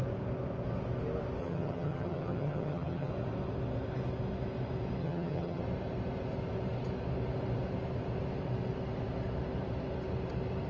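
Jet airliner's engines running at low taxi power, heard from inside the cabin: a steady hum with a few held tones over a constant rush.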